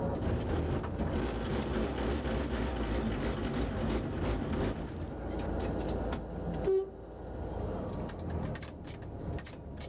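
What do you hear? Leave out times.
Old train running, heard from inside its driver's cab.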